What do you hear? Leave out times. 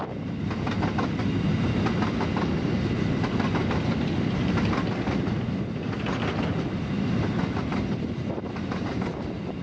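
A long rake of grain hopper wagons rolls past in a steady rumble, with the clickety-clack of the wheels running on and on.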